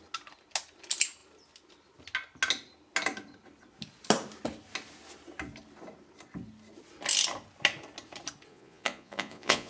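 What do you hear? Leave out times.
Hand socket ratchet clicking in quick runs of strokes as the wheel bolts of a car's road wheel are run in and tightened.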